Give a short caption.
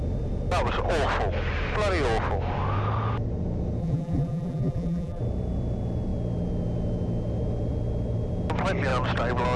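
Piper Warrior II's four-cylinder Lycoming engine droning steadily inside the cockpit on approach to land.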